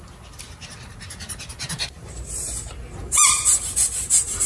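Yellow rubber bee squeaky toy squeezed once about three and a half seconds in, giving a short high-pitched squeak, with faint clicking before it.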